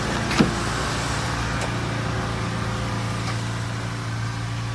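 A vehicle engine idling with a steady low hum. A short falling squeak and a faint click come about half a second in.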